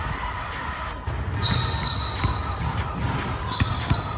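Basketball dribbled in quick, repeated bounces on a hardwood gym floor. Sneakers squeak sharply on the floor about a second in and again near the end.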